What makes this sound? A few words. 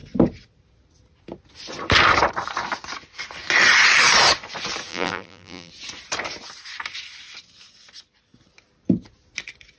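paper tearing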